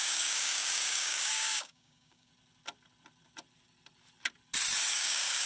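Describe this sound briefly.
Power ratchet driving lag bolts into timber through a long socket extension.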